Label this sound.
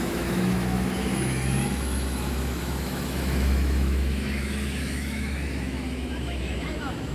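pickup truck engine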